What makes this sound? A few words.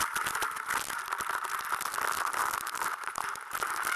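sailing catamaran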